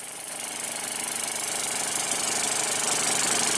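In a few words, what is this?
pump engine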